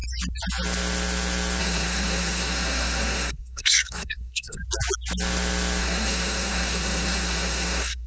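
Steady electrical mains hum with a low buzz in the recording chain. It cuts out twice for a second or one and a half, about three and a half seconds in and again near the end, with a few faint high ticks in the gaps.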